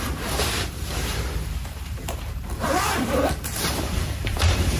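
Zipper of a soft fabric pet carrier being drawn shut in several pulls, with a sharp click about four and a half seconds in.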